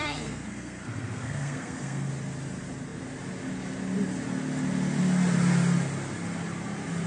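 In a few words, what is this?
vehicle engine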